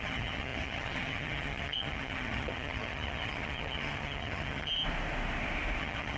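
Homemade 3D printer on an x-axis test: two short high-pitched beeps about three seconds apart over a steady low hum, with a faint click between them.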